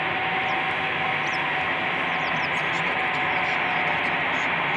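Steady hiss of an airband radio scanner with the channel open and no one transmitting, its band cut off sharply at the top.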